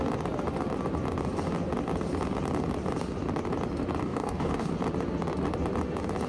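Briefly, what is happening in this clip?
Fireworks display: a dense, unbroken barrage of rapid crackles and pops from launching comets and bursting shells.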